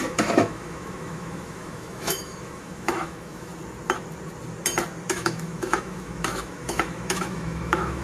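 Slotted spatula knocking and scraping against a non-stick frying pan as chopped onions are stirred in oil, in a run of irregular clinks.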